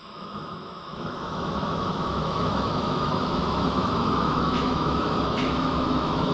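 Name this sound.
gas torch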